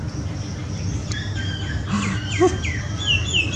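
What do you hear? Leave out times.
Birds chirping.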